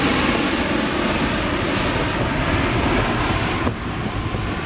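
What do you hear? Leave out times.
Airbus A340-300's four CFM56-5C turbofan engines at climb power as the jet passes overhead and climbs away.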